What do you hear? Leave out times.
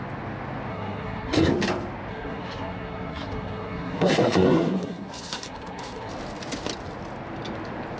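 Trash being shifted around inside a steel dumpster with a grabber tool.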